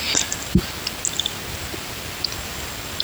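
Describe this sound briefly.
A few faint computer mouse clicks in near silence.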